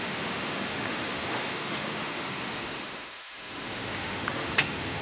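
A steady rushing hiss, like running water or wind, that dips briefly a little past halfway, with a few light clicks and one sharper click near the end.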